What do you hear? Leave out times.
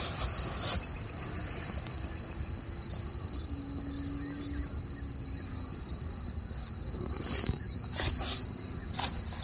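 A faint, continuous high-pitched insect trill with a fine pulsing, and a few light clicks and rustles from hands working the meat and twine.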